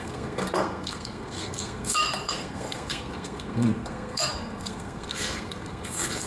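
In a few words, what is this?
cutlery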